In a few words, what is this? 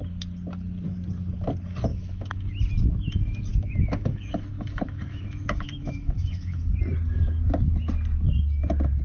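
power cord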